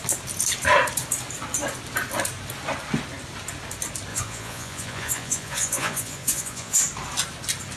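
A dog moving about on a hard floor, its claws and footfalls making scattered light clicks, with one louder knock about six and a half seconds in.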